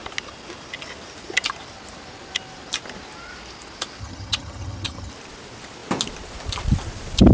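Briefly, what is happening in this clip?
Close-miked chewing: scattered short clicks and smacks as a mouthful of rice and chewy grilled pork pickle is eaten.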